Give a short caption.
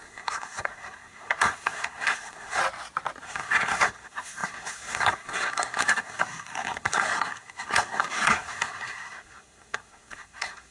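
Thin clear plastic packaging tray being handled as a braided cable is pulled out of it: irregular crinkling and scraping of the plastic with sharp clicks and snaps, broken by short pauses.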